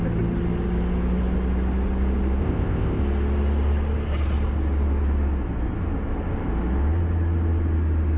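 Turbocharged Honda D16 four-cylinder engine running at a steady pitch, heard from inside the Civic's gutted, unsound-deadened cabin as it drives. The low hum dips briefly about five and a half seconds in, then comes back.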